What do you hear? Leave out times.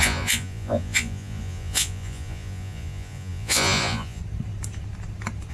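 Hobby knife blade scraping and trimming a small plastic miniature part: a scatter of faint, sharp ticks.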